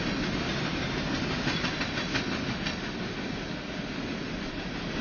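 Freight train of open-top hopper cars rolling past: a steady rumble of steel wheels on rail, with a quick run of clacks about two seconds in.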